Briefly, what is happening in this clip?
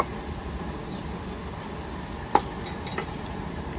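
Light knocks and clinks of bowls and plates being handled on a low wooden table.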